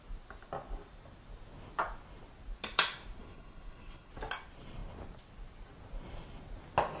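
A spoon clinking and knocking against ceramic dishes in a handful of separate short strikes, the loudest clink about three seconds in, with a brief scrape near the end.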